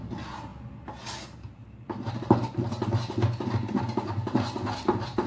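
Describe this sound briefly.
Idli batter of ground rice and urad dal being beaten by hand in a steel bowl.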